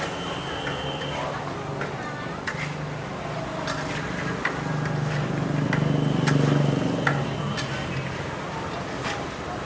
Itsara nuphap, Khwaeng Chakkrawat, Khet Samphanthawong, Krung Thep Maha Nakhon, Thailand - Bangkok Chinatown chinese opera on the street
on the street, people around, a market stand - chinese opera cd being sold